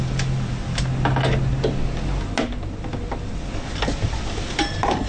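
Irregular clicks and taps of a sewing machine foot control being handled and freed from its packaging, with a couple of sharper clicks near the middle and end.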